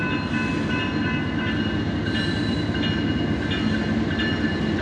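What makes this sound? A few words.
train horn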